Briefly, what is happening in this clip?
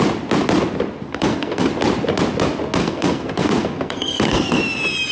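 A dense fireworks barrage: rapid crackling bangs and pops throughout.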